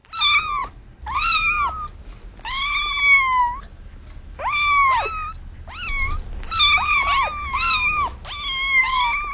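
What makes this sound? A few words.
kitten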